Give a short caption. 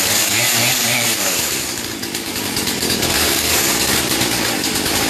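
Poulan Pro PP4218 42cc two-stroke chainsaw engine running unevenly, its speed rising and falling rather than settling to a steady idle. The owner puts this down to old fuel.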